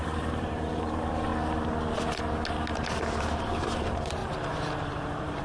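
Handling noise from a camcorder being carried and moved: a cluster of sharp clicks and knocks in the middle, over a steady low hum.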